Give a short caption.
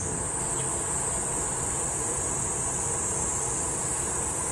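Steady roar of a gas-fired glory hole (glassblowing reheating furnace) with its burner and blower running, under an even high-pitched hiss.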